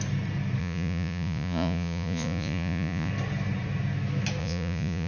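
Ghee heating in a hot pan, giving scattered faint ticks and crackles, over a steady low hum.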